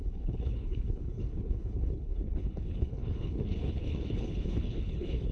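Steady, loud wind buffeting on the microphone of a camera mounted on a paraglider in flight, rumbling in the lows.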